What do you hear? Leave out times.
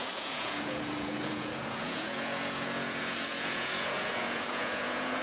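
Drag-race cars at full throttle: engines revving hard, their pitch rising and stepping up again and again as the cars burn out and launch, with tyre squeal.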